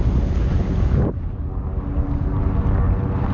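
Boat motor running steadily, with wind noise on the microphone. A broad hiss fades out about a second in, leaving a steady droning hum.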